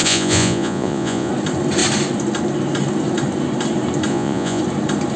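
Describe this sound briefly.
Oil sizzling steadily around rolls of wrapped glutinous rice frying in a wok. A slotted metal spatula scrapes and knocks against the pan as it turns them.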